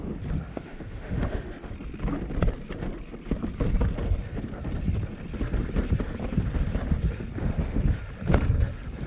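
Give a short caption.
Mountain bike riding fast down a dirt singletrack: wind rumbling on the rider-mounted camera's microphone, with tyres on dirt and the bike's chain and parts rattling and knocking over bumps.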